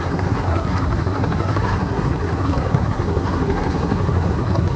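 Steady low hum of a distant boat engine running on the water.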